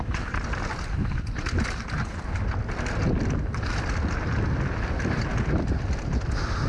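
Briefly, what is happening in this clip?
Wind buffeting a helmet-mounted camera's microphone as a mountain bike descends a dirt trail at speed, with steady rattling and frequent sharp knocks from the bike jolting over bumps and roots.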